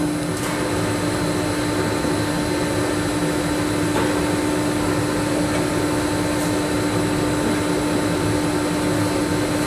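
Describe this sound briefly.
Steady mechanical drone with a constant low hum, from a running machine such as a fan or blower. A few light clicks of hand tools come through it.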